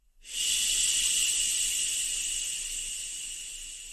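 A high hiss comes in sharply about half a second in and slowly fades.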